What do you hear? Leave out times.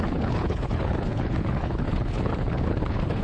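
Steady wind rush buffeting the microphone over the running engine and road noise of a Can-Am Ryker Rally three-wheeler cruising at highway speed.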